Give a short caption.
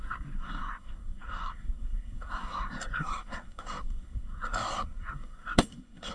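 Geese honking: a regular series of evenly spaced honks.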